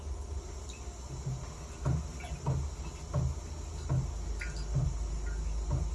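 1/4-scale Rider-Ericsson hot-air pumping engine turning over slowly under the burner's heat, with about six soft knocks from about one and a half seconds in, each a little further apart than the last, over a steady low hum. It is just beginning to run and pump water on its first firing.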